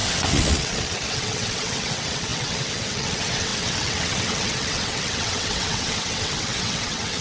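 Steady rush of wind and rain from a severe derecho thunderstorm, with a gust buffeting the microphone about half a second in.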